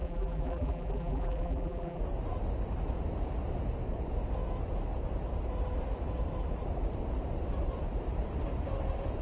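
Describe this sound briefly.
Airflow rushing over the microphone of a GoPro mounted on a hang glider in flight.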